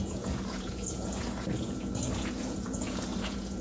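Hands squeezing and turning cubed beef and fat in an oily spice marinade in a stainless steel bowl: irregular wet squelching, with one sharp click about one and a half seconds in.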